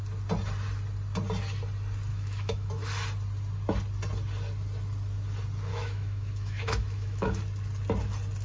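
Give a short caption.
Layered flatbread frying in a nonstick pan with a faint sizzle.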